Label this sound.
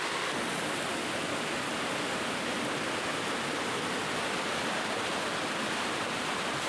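river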